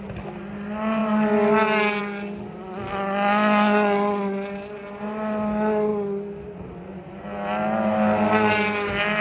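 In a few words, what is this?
race car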